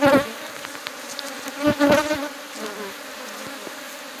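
Honeybees buzzing in a steady hum around hive boxes broken open and frames cut out by honey thieves. Two brief louder bursts come about one second and one and a half seconds in.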